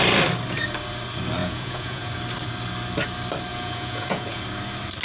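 Industrial sewing machine stitching, stopping about half a second in, with a steady hum carrying on underneath. Then scissors snip thread several times, the loudest snips near the end.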